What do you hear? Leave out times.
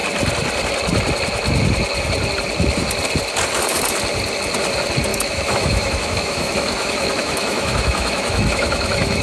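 Homemade electric soil sieve running steadily, its electric motor driving the shaking screen by belt and pulley as compost is sifted through it. Now and then a shovel scrapes and knocks as a load of soil is thrown onto the screen.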